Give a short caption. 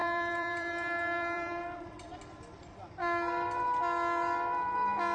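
Chhattisgarh Sampark Kranti Express's electric locomotive sounding its multi-tone horn.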